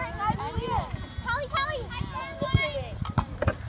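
Voices calling across an outdoor soccer field, with two sharp knocks a little over half a second apart near the end, louder than the voices.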